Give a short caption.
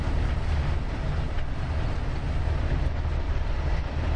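Diesel locomotive under way, heard from its cab: a steady low engine drone mixed with the rolling noise of the wheels on the rails.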